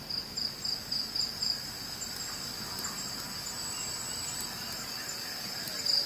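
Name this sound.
cricket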